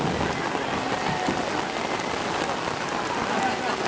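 Steady rain pouring down on a wet street, with a constant even hiss of drops.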